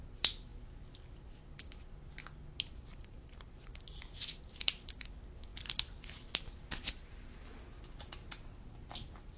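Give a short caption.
Foil-lined candy wrapper crinkling and tearing as it is opened, in irregular bursts of crackling with short gaps between.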